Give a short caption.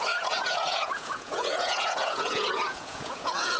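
A caught wild hog squealing over and over.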